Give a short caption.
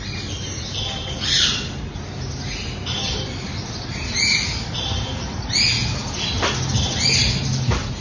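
Sun conure giving short chirping calls, about five spread through, each rising and falling in pitch, over a low steady background hum.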